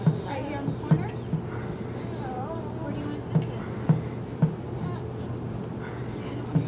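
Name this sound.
insect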